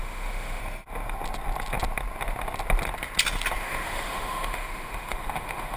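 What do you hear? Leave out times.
Wind and riding noise on a GoPro camera's microphone as a Mongoose mountain bike is ridden along a street.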